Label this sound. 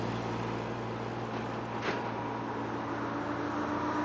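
vehicle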